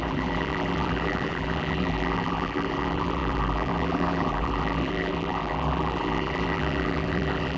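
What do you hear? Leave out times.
Custom-built Sanitaire SC886 commercial upright vacuum with an 8-amp Sanitaire motor running steadily while pushed across carpet: a constant motor hum with a thin high whine over it.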